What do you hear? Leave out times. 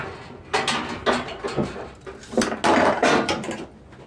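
Hand tools being handled on a wooden workbench while a board is marked out.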